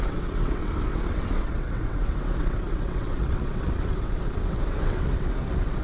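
Motorcycle riding at steady road speed: the bike's engine running under a heavy, even wind rush on the microphone.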